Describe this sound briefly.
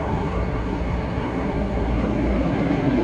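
Tokyo Metro subway train running, heard from inside the carriage: a steady rumble and hiss with a faint steady high tone.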